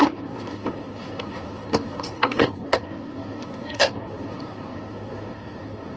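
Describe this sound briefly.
Irregular light clicks and taps of a plastic electric die-cutting machine, metal dies and paper being handled and set down on a craft mat, over a steady low hum.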